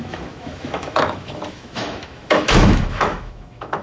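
A door slamming shut about two and a half seconds in, one loud bang with a low thud, after a lighter knock about a second in.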